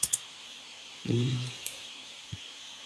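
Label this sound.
keyboard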